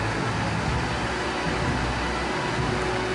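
Steady fan hum and hiss, with a faint steady tone joining about halfway through.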